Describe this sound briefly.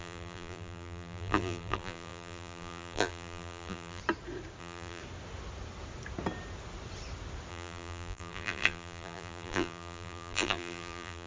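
A steady low hiss with about ten scattered sharp clicks and taps, a few of them in quick pairs.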